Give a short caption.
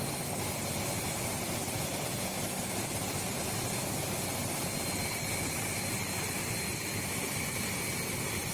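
Military light helicopter's turbine engine running on the ground with the main rotor turning: a loud, steady rush with a thin high whine.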